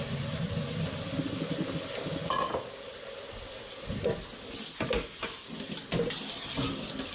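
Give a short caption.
Kitchen tap running into a stainless steel sink as blanched spinach is poured out of its pot and rinsed in cold water, with scattered knocks of the pot and colander against the sink.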